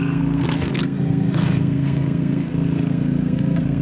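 Scraping and crackling handling noise from a phone being moved and rubbed against the microphone, in several short strokes, over a steady low hum.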